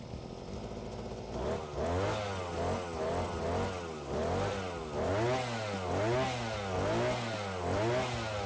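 Backpack brush cutter engine idling, then revved up and down repeatedly, about once a second, before dropping back to idle near the end. The throttle is being blipped to test a freshly fitted throttle cable, and the engine runs smoothly.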